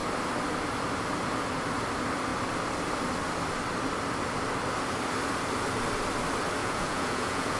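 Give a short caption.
Steady rushing of a large cooling fan in a dyno cell, with a car sitting on the rollers between power runs.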